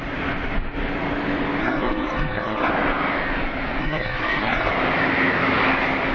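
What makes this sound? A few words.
jet airliner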